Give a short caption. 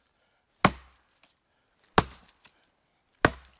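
Small forest axe chopping firewood.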